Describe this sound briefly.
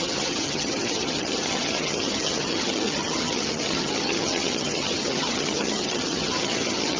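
Steady rushing of waterfall cascades pouring into a pool, with faint voices of people.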